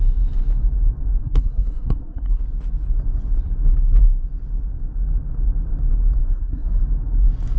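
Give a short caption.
Steady low road rumble and tyre noise inside an electric car's cabin while driving, with a few light clicks scattered through it.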